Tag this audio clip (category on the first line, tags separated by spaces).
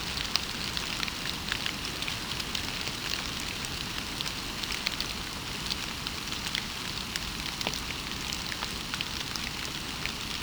Soundscapes > Nature
alice-holt-forest Dendrophone modified-soundscape